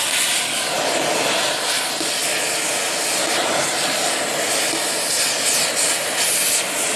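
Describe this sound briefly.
Oxy-acetylene cutting torch hissing steadily as it burns through the rusted cotter pin in a steel excavator track's master pin, with scattered crackles.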